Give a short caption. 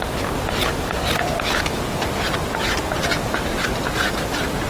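Yakut knife cutting a green-wood stick: faint, irregular short scrapes and clicks as shavings are taken off.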